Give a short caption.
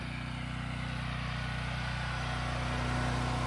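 Honda GX-series engine of a Simpson PS4240 gas pressure washer running steadily.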